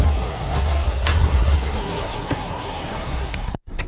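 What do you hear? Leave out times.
Chickens clucking and small birds chirping over a low rumble.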